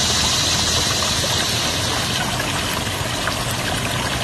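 Water from Aquascape spillway bowl fountains spilling over the lip of an upper bowl into a lower one, which bubbles: a steady splashing trickle.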